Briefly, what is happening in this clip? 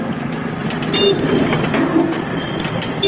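Busy street traffic.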